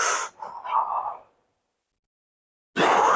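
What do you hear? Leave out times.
A man breathing out hard in short, forceful hissy bursts, about six of them at irregular intervals, as he strains through a set of dumbbell lifts on a bench.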